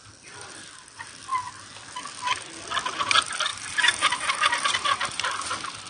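Cheap plastic toy robot car pushed by hand over rough concrete, its plastic wheels and loose body parts rattling and clicking rapidly against the gritty surface. The clicking starts about one and a half seconds in and grows louder and denser.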